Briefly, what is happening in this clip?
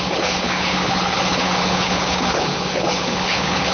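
Automatic plastic-cap assembly machine running: a steady machine hum with a dense, continuous mechanical clatter.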